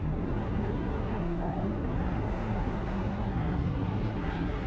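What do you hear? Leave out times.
Steady street-traffic noise heard from a moving motorbike: engine, tyre and wind noise, with scooters passing close by.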